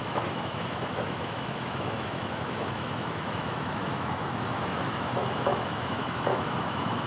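Steady city street ambience of road traffic, a continuous wash of car noise that cuts off abruptly at the very end.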